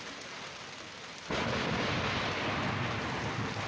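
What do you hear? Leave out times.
Heavy rain falling steadily during a thunderstorm.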